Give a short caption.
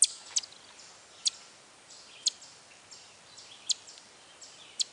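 Eastern chipmunk's alarm call.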